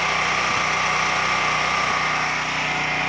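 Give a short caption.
Champion 41532 portable generator's gas engine running steadily at governed speed, under no load, as its speed is trimmed to give a 62 Hz output.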